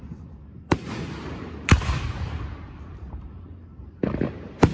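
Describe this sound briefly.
Aerial firework shells bursting overhead.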